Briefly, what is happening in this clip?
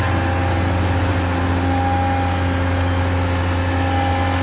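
Radio-controlled model excavator working in sand: a steady low hum with a thin mechanical whine above it, wavering slightly as the arm and swing move.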